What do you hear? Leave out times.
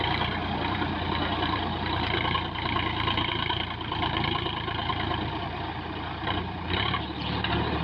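Sonalika tractor's diesel engine running steadily under load as it drives an Amar rotavator tilling soil.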